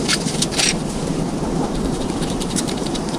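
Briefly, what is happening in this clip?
Scattered light clicks and taps over steady low background noise.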